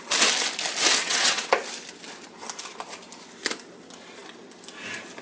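Clear plastic bag crinkling as a fleece vest is pulled out of it, loudest in the first second or so, then quieter rustling with a couple of sharp clicks.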